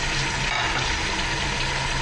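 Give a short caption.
Chopped tomatoes and ginger-garlic paste sizzling in hot oil on browned mutton and onions in a pressure cooker.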